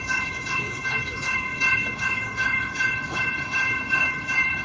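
Railroad grade-crossing warning bell ringing steadily, about three strokes a second, signalling an approaching Metra commuter train, with a low rumble underneath.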